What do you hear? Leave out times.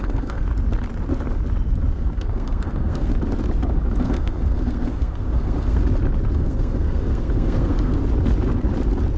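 Mountain bike riding over stony singletrack: the tyres roll over loose rock and gravel and the bike rattles with many small clicks, under a steady rumble of wind on the microphone.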